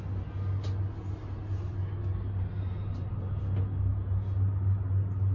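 Steady low drone inside a moving cable car gondola cabin, with a few faint ticks about half a second in.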